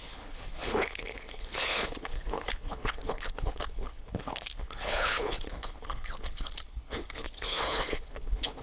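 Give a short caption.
A person chewing and biting food close to the microphone: dense small crunches and clicks of eating.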